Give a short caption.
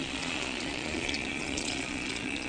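Running water poured and splashing over a foot as it is washed, over a steady hum.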